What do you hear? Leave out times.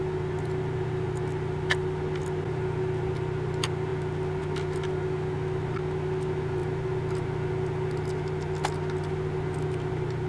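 Steady low background hum with a faint held tone. Over it come scattered light clicks and taps, about eight in all, as hands handle a plastic Logitech G502 Hero mouse and its cable and work at its underside with a small tool.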